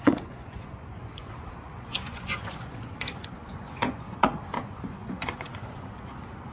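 Scattered light clicks and knocks of hands pulling and handling wiring in a pickup truck's engine bay, two sharp ones near the start and a cluster around the middle.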